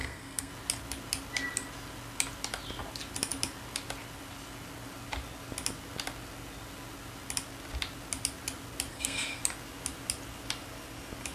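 Irregular clicking of a computer keyboard and mouse as a 3D model is edited, over a faint steady low hum.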